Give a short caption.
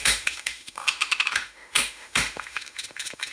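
Slime being squeezed and pressed by hand on a countertop, making sharp clicking pops as trapped air snaps out, in quick runs of several clicks with pauses between.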